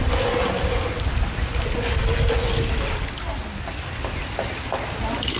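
Water running from a tap into an enamel bowl of raisins and spilling over the rim as the raisins are rinsed: a steady splashing trickle with a few small knocks.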